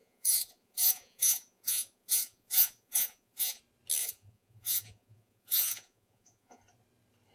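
Ratchet wrench turning a hose clamp on a coolant hose, with about eleven quick ratcheting strokes roughly two a second. The strokes spread out toward the end and stop about five and a half seconds in.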